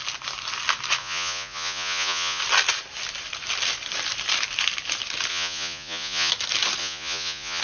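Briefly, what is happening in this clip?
Paper wrapping crinkling and rustling as a small crystal is unwrapped by hand: a dense, continuous run of quick crackles.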